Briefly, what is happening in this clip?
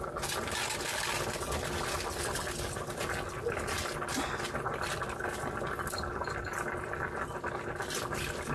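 Pot of fish broth simmering faintly on the stove, with soft rustles as handfuls of chopped cabbage are dropped into it, over a faint steady hum.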